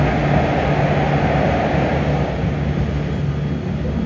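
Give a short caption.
Cabin sound of a Hokuhoku Line HK100 diesel railcar running at speed: steady engine and wheel-on-rail noise.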